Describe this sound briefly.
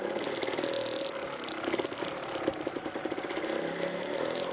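Motorcycle engine running at low, fairly steady revs while riding a rough rocky track, with clatter from the bike over stones.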